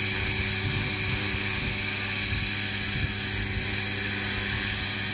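Radio-controlled model helicopter running on the ground, its main rotor spinning with a steady whine over an uneven low rumble.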